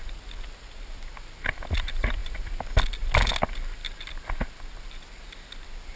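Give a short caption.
Scraping and rustling close to the microphone of a camera worn by a climbing hiker, with scattered clicks and knocks.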